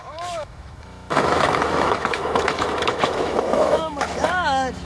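Skateboard rolling on a concrete path, with a run of sharp clacks and knocks from the board starting suddenly about a second in. Near the end a person lets out a short, wavering yell as the skater falls.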